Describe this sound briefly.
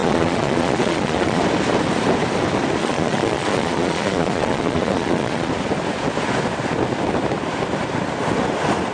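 Train in motion heard from an open coach window behind a DB V100 diesel locomotive.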